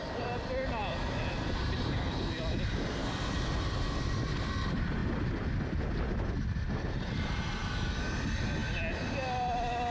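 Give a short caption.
KTM Freeride E-XC electric enduro bike pulling away and cruising, its electric motor whine gliding up in pitch as it gathers speed, under steady rushing wind on the helmet microphone.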